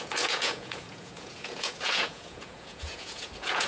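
Paper pages of a DVD booklet being handled and turned: a few short papery rustles and taps, the longest about one and a half seconds in.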